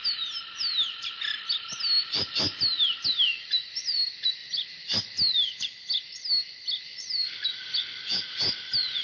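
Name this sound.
animal chorus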